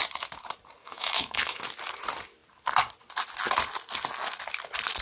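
Fingers prying open the end flap of a small cardboard toy-car box: irregular cardboard crinkling, scraping and small sharp clicks and tears, with a brief pause about two and a half seconds in.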